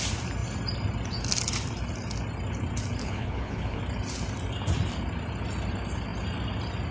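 Low, steady rumble of a passenger train approaching along the track in the distance, with a few short bird chirps over it.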